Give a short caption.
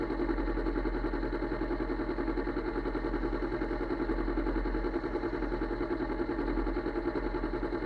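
Motorcycle engine idling steadily at a standstill, an even drone with no revving.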